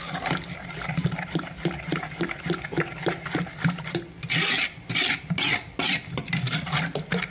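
Metal spoon beating a wet yogurt-and-flour batter in an aluminium bowl, scraping and clinking against the sides in quick repeated strokes, louder and harsher for a stretch about two-thirds of the way through.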